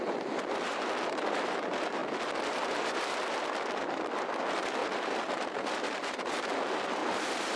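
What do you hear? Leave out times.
Motorboat running steadily at speed. The sound is a constant rush of wind on the microphone and water along the hull, with the engine underneath.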